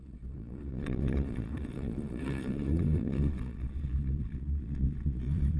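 Rumbling scrape of a downhill rider sliding fast over snow, mixed with wind buffeting the microphone. It grows loud just after the start and swells and eases several times as the rider turns between trees.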